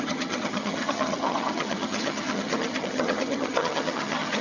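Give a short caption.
Electric double-head vegetable cutting machine running while shredding carrots into strips: a steady motor hum under a rapid, even clatter from the cutting head.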